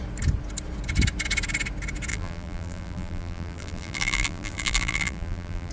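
Steel nuts being spun by hand down the threads of the windage tray bolts in a Ford Zetec engine's main bearing caps: faint, short bursts of rapid ticking, three times, with a couple of light knocks in the first second or so.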